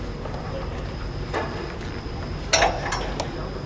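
Metal rescue hardware knocking: a click, then a sharp clack about two-thirds of the way in followed by a few lighter clinks, as the stretcher is rigged for a rope lower.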